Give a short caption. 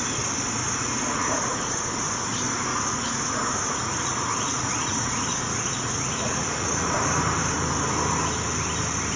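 A steady chorus of insects, probably crickets and katydids, drones as one continuous high note.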